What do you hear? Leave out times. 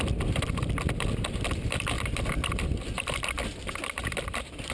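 Mountain bike riding fast down a rough dirt and rock downhill trail.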